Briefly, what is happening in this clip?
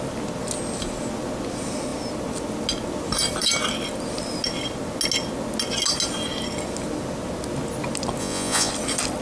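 A metal fork clinking and scraping on a ceramic plate in scattered taps, cutting a piece off a fried fish fillet and lifting it away.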